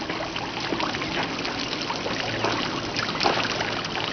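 Running water trickling and splashing steadily, like a small stream.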